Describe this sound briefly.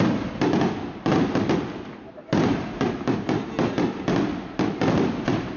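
Aerial fireworks display.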